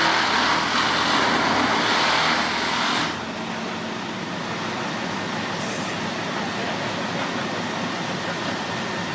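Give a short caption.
Fire engines running with a steady engine hum under the hiss of water jets.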